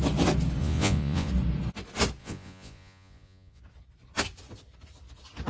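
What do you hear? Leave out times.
Hook-blade roofing knife cutting through asphalt shingles, heard as irregular short scratchy scrapes and clicks, with shingle pieces being pulled loose.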